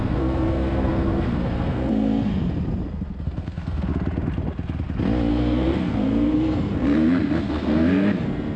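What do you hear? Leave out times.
Honda CRF150RB dirt bike's 150cc four-stroke single-cylinder engine under way: it revs up and drops back again and again as the rider shifts through the gears.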